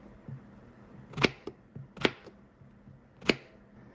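Kitchen knife slicing through Korean zucchini (aehobak) and striking the cutting board: three sharp knocks about a second apart, with a few fainter taps between.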